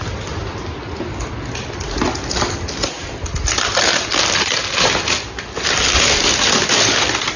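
Plastic treat packaging crinkling and crackling as a box of dog treats is opened, a quiet start then a run of rustling and sharp clicks from about three and a half seconds in.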